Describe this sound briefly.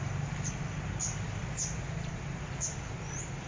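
A steady low engine hum that fades slowly.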